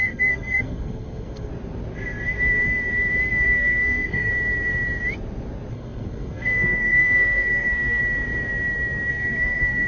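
High, steady whistle: a quick run of short pips, then two long held notes, one of about three seconds and one of about five, each flicking up in pitch as it ends. It is the sound the participants are told to listen to while they move and breathe.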